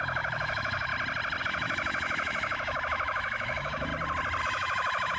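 Police car siren in a very fast warble, many pitch swings a second, over the low drone of a vehicle engine; a few seconds in, a steady tone sounds alongside the warble.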